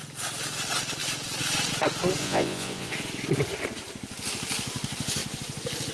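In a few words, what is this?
monkey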